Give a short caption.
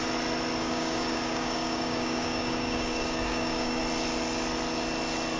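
Pressure washer running steadily with a foam cannon, hissing as it sprays degreaser foam onto the tractor, with a steady motor hum underneath.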